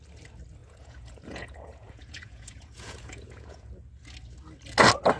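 A hand and arm sloshing and squelching in a small hole of muddy water, groping for fish. About five seconds in comes a sudden loud splash.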